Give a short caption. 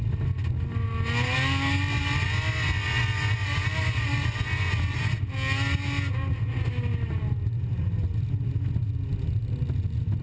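Folkrace car's engine heard from inside the cabin, revving up and falling back again and again as it is driven hard on a dirt track, over a steady low drone.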